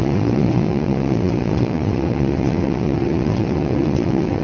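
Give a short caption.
Jet airliner cabin noise on final approach: steady engine and airflow noise with a faint tone gliding slowly lower.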